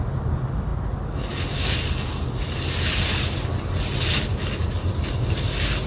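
A run of rustling, scraping noises over a steady low rumble.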